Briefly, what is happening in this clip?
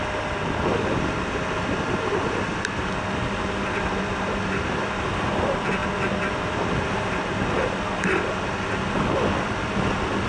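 Four-wheel drive's engine running steadily as it drives over soft, rutted beach sand, with scattered sharp knocks and rattles.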